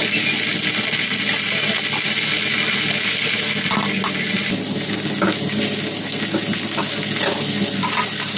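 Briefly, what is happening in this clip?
Ground meat and onions sizzling in a nonstick wok, with scattered clicks and knocks of a plastic spatula stirring and of sliced hotdogs and mushrooms being dropped in.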